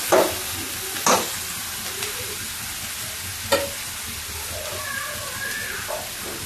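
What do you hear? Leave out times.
Brinjal pieces sizzling in oil in a stainless steel kadai.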